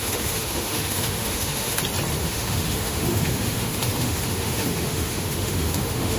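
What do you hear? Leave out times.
Thunderstorm: steady rain hissing down.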